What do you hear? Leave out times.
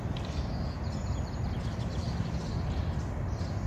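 Outdoor background noise: a steady low rumble, with faint, brief high chirps now and then.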